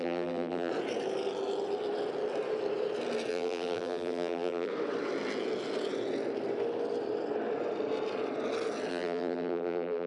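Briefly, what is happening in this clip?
A pack of Super Late Model stock cars racing, their V8 engines running hard in a loud, continuous drone whose pitch wavers up and down as the field circulates.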